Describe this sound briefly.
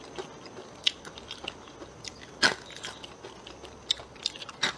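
Close-miked crunching and chewing of a crispy fried chili snack, dried chilies coated in starch and flour with sesame and deep-fried.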